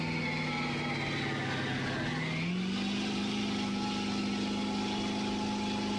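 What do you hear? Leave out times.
Mud bogging mega truck's engine held at high, steady revs as the truck churns through deep mud on tractor tires.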